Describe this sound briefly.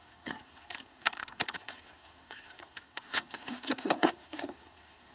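Irregular clicks, snaps and rattles of plastic wiring-harness connectors and wires being worked loose and pulled off a BMW E46's engine control unit.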